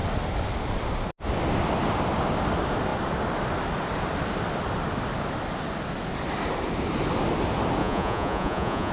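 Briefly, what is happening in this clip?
Sea surf breaking and washing up a stony beach, a steady rushing wash, with wind on the microphone.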